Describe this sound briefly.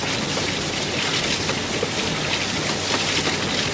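Hymek diesel-hydraulic locomotive D7076 running under way, its Maybach MD870 diesel giving a steady low hum under a continuous rush of wind over the microphone held out of the cab window.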